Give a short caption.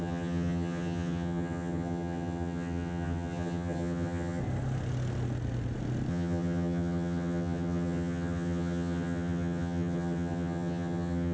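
ATV engine running under way at a steady, moderate pace, its pitch dipping and rising a few times as the throttle changes.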